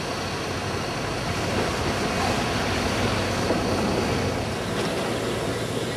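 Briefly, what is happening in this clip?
Narrow-gauge steam locomotive standing at the station platform: a steady hiss of steam over a low running rumble.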